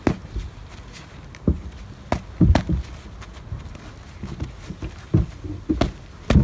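A string of irregular sharp knocks and taps, about eight in all, some single and a quick cluster a little under three seconds in, with quiet between them.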